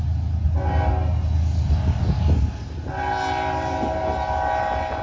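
Locomotive air horn sounding a chord twice, a short blast then a longer held one, over the low rumble of a train that drops away about two and a half seconds in.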